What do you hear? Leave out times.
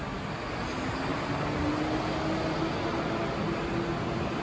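Downtown street traffic: a steady wash of engines and road noise.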